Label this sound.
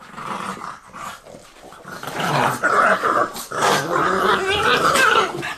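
dog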